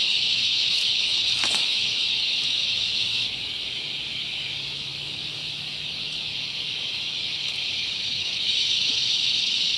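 Steady, high-pitched chorus of insects buzzing in the bush, which drops a little about three and a half seconds in and rises again about eight and a half seconds in.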